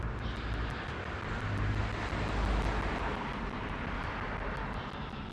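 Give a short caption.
Airplane passing overhead.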